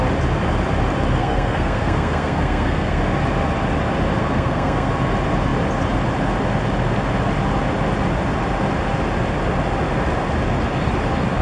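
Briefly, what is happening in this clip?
Steady low rumble and hum of the ONE Millau container ship's engines and machinery as the vessel moves slowly past, even throughout with a few faint steady tones.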